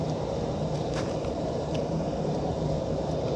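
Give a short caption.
Hand hammer striking a red-hot high-carbon steel axe head on an anvil.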